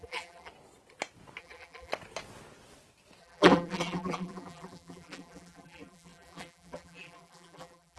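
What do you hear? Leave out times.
Scattered light clinks and knocks of hard objects being handled and set down.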